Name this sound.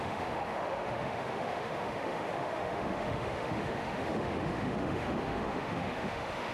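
train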